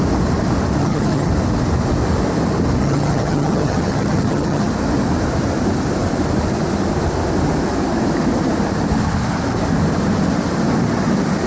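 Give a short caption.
Mountain stream rushing over rocks and small cascades: a steady, even sound of running water.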